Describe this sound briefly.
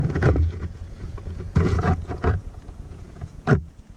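Kayak moving slowly through flooded brush.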